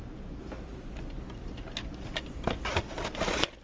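Plastic VHS cassette and tape cases being handled: a run of clicks and knocks from about halfway in, building to a louder scraping rub that stops abruptly just before the end.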